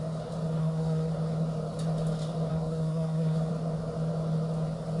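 Steady low mechanical hum, with a few faint clicks about two seconds in and again near the end.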